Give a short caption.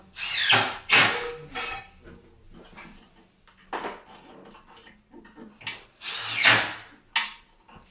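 Cordless drill-driver run in several short bursts, with clicks and handling noises between them, driving screws at the breakers of a consumer unit.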